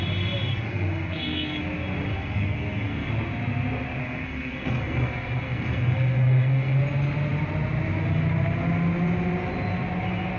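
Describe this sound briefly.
Cabin noise of a city bus on the move: engine and road rumble throughout.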